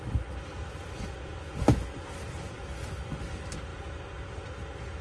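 Soft thumps and rustling of pillows and bedding being handled and laid on a bed, with one louder thump a little over one and a half seconds in, over a steady low hum.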